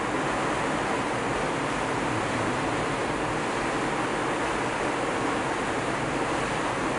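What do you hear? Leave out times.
Steady rushing noise of water and wind, even and unchanging throughout.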